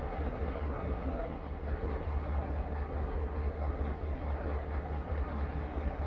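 S-class diesel-electric locomotive's EMD 567 two-stroke V16 diesel engine running loud at close range, a deep evenly pulsing engine beat under a steady mechanical din.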